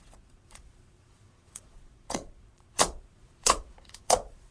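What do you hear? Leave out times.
Thick slime squished, poked and stretched by hand, giving a run of sharp pops and crackling clicks as air pockets burst.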